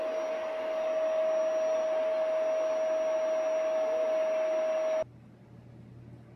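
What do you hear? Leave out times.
A household electric appliance motor running with a steady whine over rushing air.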